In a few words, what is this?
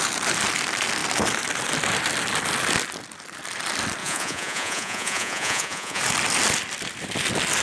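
storm wind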